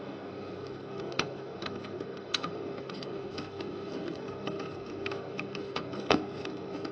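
Small screwdriver undoing the screws that hold a circuit board into a plastic siren housing: scattered sharp clicks and ticks at uneven intervals, with a quick cluster near the end.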